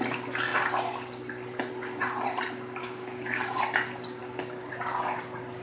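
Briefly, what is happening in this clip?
Beef karahi curry sizzling and bubbling in a steel karahi as it is fried down (bhuna), while a wooden spoon stirs it. Irregular scrapes and spatters rise over a steady low hum.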